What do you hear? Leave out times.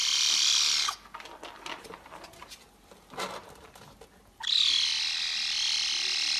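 Caracal kitten calling: two long, high-pitched cries.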